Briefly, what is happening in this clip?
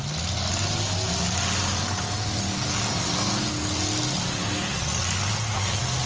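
Engines of several demolition derby pickup trucks revving up and down at once, their pitch rising and falling over and over as they accelerate and back off.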